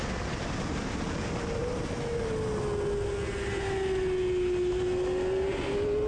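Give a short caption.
Kawasaki ZX-6R inline-four race bike engine at racing revs, its pitch climbing and falling again and again as it accelerates down straights and slows into corners. It is loud throughout, over a steady rushing noise.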